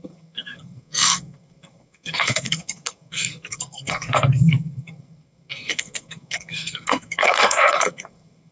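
Typing on a computer keyboard: irregular bursts of keystrokes with short pauses between them. The busiest, loudest burst comes near the end, and then the typing stops.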